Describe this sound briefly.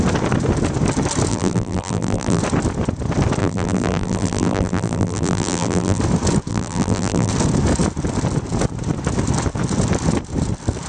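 Wind rushing over the microphone of a bike-mounted camera on a fast road-bike descent, with tyre roar and the rattle and knocks of the road through the homemade handlebar mount.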